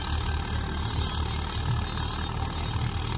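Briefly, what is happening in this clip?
Swaraj 855 tractor's diesel engine running steadily under load while driving a straw reaper through wheat stubble, with a steady high whine from the reaper over the low, even engine note.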